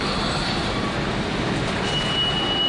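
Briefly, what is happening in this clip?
Steady rumble of subway train noise in a station entrance.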